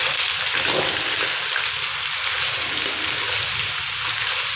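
Sliced bitter gourd (karela) sizzling steadily in hot oil in a karahi while a spatula stirs it, with a few short taps and scrapes of the spatula against the pan in the first two seconds.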